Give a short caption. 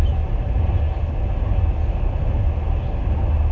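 Passenger train running along the line, a steady low rumble heard from inside the carriage.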